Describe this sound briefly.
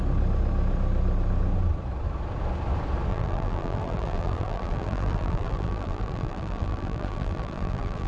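A four-wheel drive's engine running and its tyres rolling over a dirt and gravel track, heard from inside the cabin as a steady low rumble.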